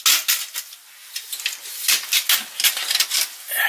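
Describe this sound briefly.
Tape measure being handled and set against the boat: a run of irregular, sharp clicks and light metallic taps.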